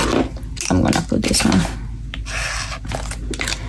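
Paper stickers being peeled and pressed onto a journal page: short crinkling, tearing and tapping sounds, with a few quiet mumbled words in between.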